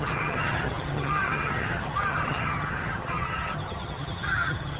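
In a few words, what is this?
bird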